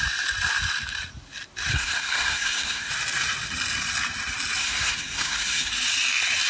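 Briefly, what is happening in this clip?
Steel hand edger scraping along the edge of fresh, wet concrete at a footpath construction joint. It goes in several strokes with short breaks between them.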